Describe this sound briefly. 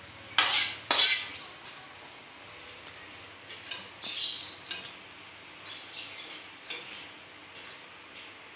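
Metal pots, pans and utensils being handled and set down.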